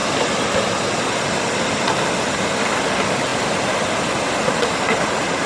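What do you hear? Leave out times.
Machete chopping at wooden and bamboo sticks.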